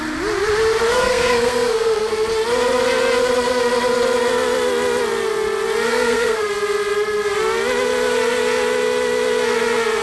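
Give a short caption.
Electric motors and propellers of an FPV racing drone spinning up from rest.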